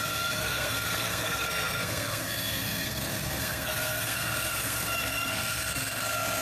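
A workshop machine running steadily: an even whirring noise with a faint held high note over it.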